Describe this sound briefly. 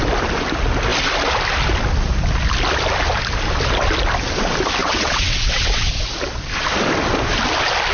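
Small, gentle waves lapping and washing over a shallow sandy shore.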